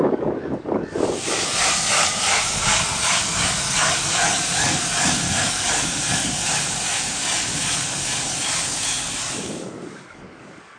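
Pressure washer jet spraying against the yacht's hull to blast off weed and fouling: a loud, steady hiss with a light regular pulse, starting about a second in and cutting off about nine and a half seconds in.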